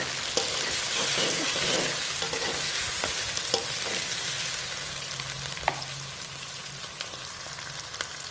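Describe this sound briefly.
Sliced onions sizzling in hot oil in a metal karahi.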